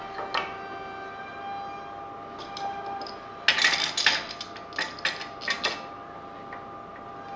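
A wooden piece knocked down onto a workbench, then a quick run of metal clicks and clacks about three and a half to six seconds in as a steel F-clamp is slid into place and its handle screwed tight against the wood.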